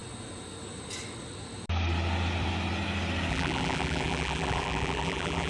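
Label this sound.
tractor engine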